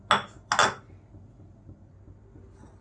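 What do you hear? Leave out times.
Steel spoon clinking against a ceramic bowl.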